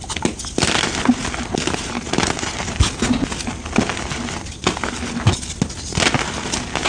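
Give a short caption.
Hands crushing and crumbling blocks of dyed reformed gym chalk in a run of irregular dry crunches and crackles.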